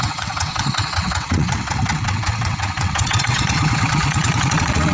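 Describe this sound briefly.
Single-cylinder diesel engine of a two-wheel walking tractor running with a rapid, even firing beat.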